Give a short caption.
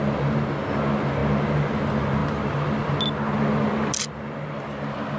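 Steady low engine drone holding a few fixed pitches, under a noisy hiss, with a few short clicks.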